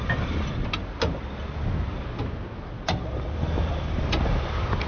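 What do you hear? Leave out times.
Four-wheel-drive ute engines working hard up a soft sand track, the revs rising and falling as the drivers feed throttle through the sand.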